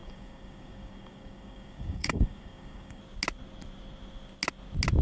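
Computer mouse button clicking four times, each a single sharp click, about a second apart, with the last two close together near the end. A faint steady hum runs underneath.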